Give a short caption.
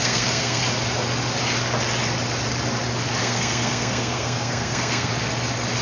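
Lemongrass curry-style paste (groeung) sizzling in hot oil in a stainless steel pan as it cooks down, with the light scrape of a wooden spoon stirring it, over a steady low hum.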